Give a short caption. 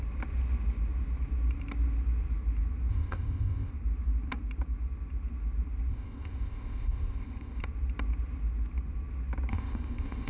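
Airflow buffeting the microphone of a hang glider in flight, a steady low rumble with scattered light clicks.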